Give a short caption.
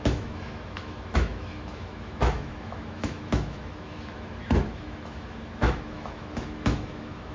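Gloved punches landing on an Everlast heavy bag: a string of sharp thuds at an irregular pace, often two or three in quick succession, over a steady low hum.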